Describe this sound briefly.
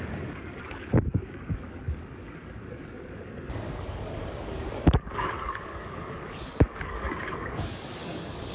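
Swimming-pool water sloshing and lapping close to the microphone as a steady rushing noise.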